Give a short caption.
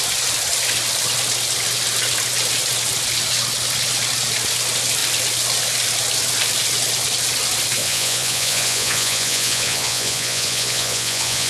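Storm water running in through brick basement walls into a flooded basement.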